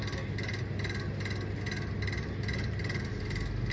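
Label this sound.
machine hum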